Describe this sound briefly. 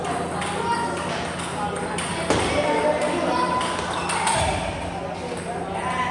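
Table tennis rally: the ball clicks repeatedly off paddles and the table in quick exchanges. People's voices run underneath, along with a steady low hum.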